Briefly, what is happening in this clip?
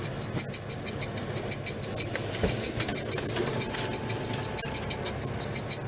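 Kyocera M3540 printer squeaking.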